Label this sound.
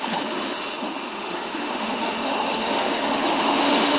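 motorcycle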